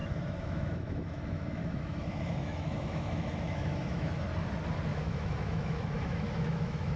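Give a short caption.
AVR Puma 4.0 self-propelled potato harvester at work lifting potatoes: its diesel engine and harvesting machinery running steadily at working load.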